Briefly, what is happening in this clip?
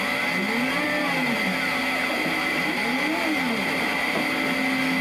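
CNC 3018 engraver's stepper motors whining in short rising and falling pitches as the laser head speeds up and slows down along the engraving paths, over the steady whir of the laser module's cooling fan.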